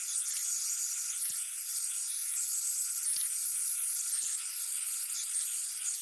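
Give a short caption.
Handheld gas blowtorch hissing steadily as its flame is played over the wooden surfaces of a used beehive box to scorch and sterilise it. A few faint ticks sound under the hiss.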